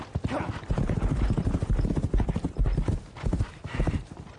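Horses galloping, with a rapid, uneven run of hoofbeats throughout.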